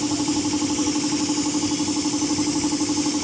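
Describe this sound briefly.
Paint spray gun hissing steadily as it sprays, over the even drone of an air compressor running.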